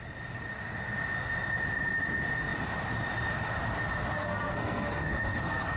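Eurofighter Typhoon jet fighter's engines on a fast run down the runway: a steady rush with a high, constant whine, building in loudness over the first couple of seconds and then holding steady.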